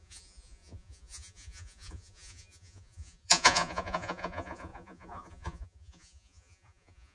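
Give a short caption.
Kitchen knife chopping green onions on a cutting board.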